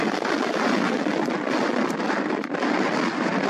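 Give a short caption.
Jet engine noise from a Boeing 767-200 freighter on short final approach with its landing gear down: a steady, even rush of engine sound that holds at one level while the jet comes closer.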